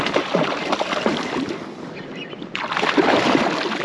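A hooked trout thrashing and splashing at the water's surface in repeated bursts, with a short lull about two seconds in before the splashing picks up again.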